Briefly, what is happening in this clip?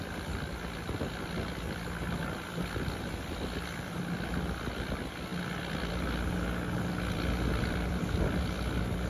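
Passenger train running at speed, heard from an open carriage window: a steady rumble of the train on the rails with wind buffeting the microphone.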